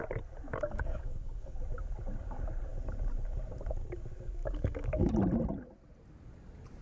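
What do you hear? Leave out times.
River water heard underwater through a waterproof camera housing.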